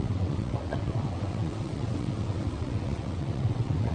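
Steady low rumbling background noise, with a faint click about a second in.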